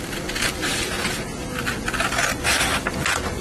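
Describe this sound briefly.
Scissors cutting through a sheet of paper along a fold: a long run of quick, irregular snips.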